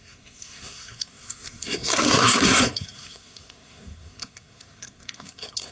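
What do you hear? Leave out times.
Handling noise: a sharp click.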